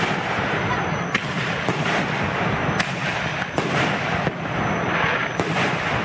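Aerial fireworks shells bursting: a series of six or so sharp bangs, roughly a second apart, over a continuous noisy wash from the display.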